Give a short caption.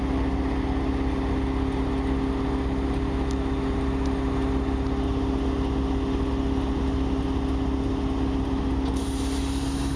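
Diesel-electric locomotive engine idling steadily with a deep rumble and a constant hum.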